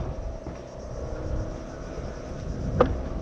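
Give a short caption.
A steady, high-pitched insect chorus over a low steady hum.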